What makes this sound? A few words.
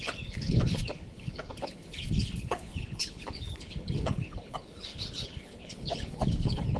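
chicken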